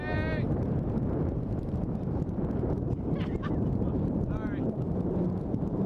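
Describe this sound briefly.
Wind buffeting the microphone and longboard wheels rolling fast on asphalt, a loud steady rushing noise.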